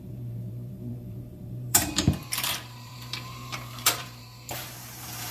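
1969 Rock-Ola 444 jukebox's record changer cycling after the record ends, returning the 7-inch disc to its upright magazine: over a steady hum, a cluster of clunks and clicks about one and a half seconds in, another sharp click about four seconds in, then a steady whirring as the mechanism runs.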